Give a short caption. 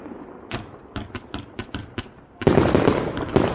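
Aerial fireworks display.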